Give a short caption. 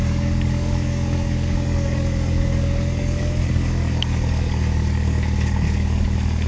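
Six-wheeled off-road truck's engine running at low, steady revs as it crawls through mud.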